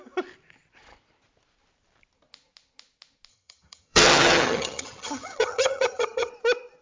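A single loud propane–air explosion in a capped clear tube about three and a half seconds in: one sharp bang that fades over about a second. The charge was two short ticks of propane, a near-ideal air–fuel mix. It is followed by a run of short, repeated laughs.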